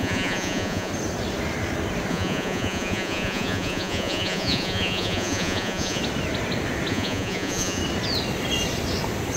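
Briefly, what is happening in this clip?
Outdoor ambience of steady low background noise, with birds calling on and off.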